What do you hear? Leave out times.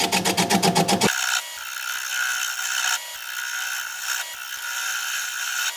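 Wood lathe turning a rough live oak bowl blank while a bowl gouge flattens its bottom. First the lathe's steady hum.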